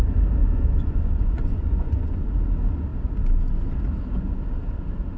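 Steady low rumble of a car driving on a rough, dusty unpaved road, heard from inside the cabin, with a few faint clicks of rattles.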